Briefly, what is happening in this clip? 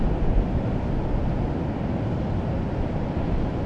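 Urriðafoss waterfall: a steady, low rush of heavy water pouring over rock ledges.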